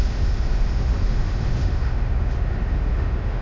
Sound effects > Vehicles
250805 094811 PH Travelling in the back of a bus
Travelling in the back of a bus. I made this recording while sitting on the lasts seats, in the back of a bus travelling between Tanza and Manila, in the Philippines. One can hear the atmosphere in the vehicle, with the engine, the bumps of the road, the driver honking sometimes, as well as some people talking and/or eventually using their mobile phones to watch some videos or make some video calls (but nothing disturbing), and the doors of the bus opening and closing when someone comes in or exits. Recorded in August 2025 with a Zoom H5studio (built-in XY microphones). Fade in/out applied in Audacity.
doors, horn, Philippines, soundscape, travel